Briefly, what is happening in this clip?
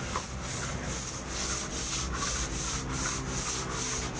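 Stiff-bristled scrub brush on a long handle scrubbing wet ceramic wall tiles in quick back-and-forth strokes, with a few short pauses.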